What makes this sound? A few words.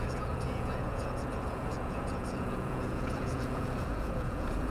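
car interior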